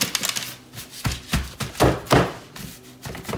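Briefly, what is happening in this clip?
Irregular knocks and taps from handling a metal sheet tray with rolled-out cracker dough on a stone counter.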